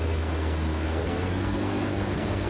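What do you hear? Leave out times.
Polaris MSX 150 personal watercraft running at speed: a steady engine drone under the rushing and spraying of its jet wake.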